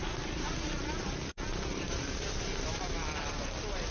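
Steady outdoor street noise from vehicle engines and water on a flooded road, with faint background voices. The sound drops out for an instant about one and a half seconds in.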